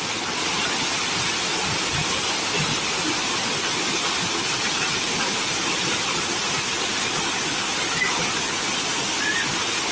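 Curtain fountain: a ring of water falling from a canopy onto a tiled basin and into a shallow pool, a steady, unbroken splashing rush.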